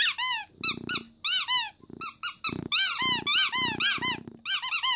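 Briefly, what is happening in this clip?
Rubber squeaky dog toy, a green starfish, squeezed over and over: quick runs of short squeaks, each rising and falling in pitch, with brief pauses between runs.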